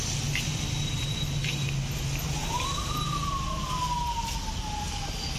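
Street traffic with a steady low engine hum. About two seconds in, a single siren wail rises quickly, then slowly falls away over the next few seconds.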